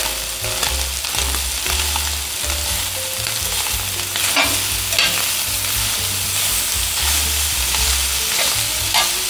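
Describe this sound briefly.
Diced meat frying and sizzling in a pan while being stirred, the utensil clicking and scraping against the pan now and then.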